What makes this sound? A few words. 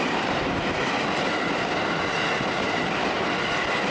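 train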